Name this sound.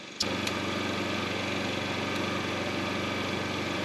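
engine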